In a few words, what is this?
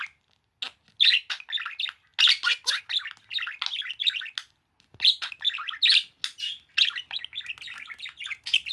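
budgie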